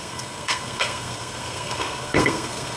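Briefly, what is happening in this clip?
A metal spoon scraping and knocking inside a plastic cup, with clinks of dishes, as the liquid mixture is scraped out over bread in a glass baking dish. A handful of separate sharp clinks with quiet gaps between, over a faint low hum.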